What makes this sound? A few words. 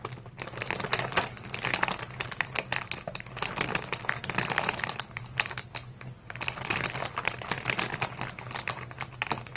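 paper rustling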